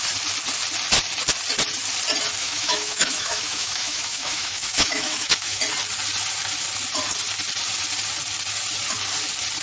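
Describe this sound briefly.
Sliced onions sizzling in hot oil with mustard seeds in a stainless-steel kadhai, stirred with a metal spatula. Frequent sharp clicks sound over the steady hiss.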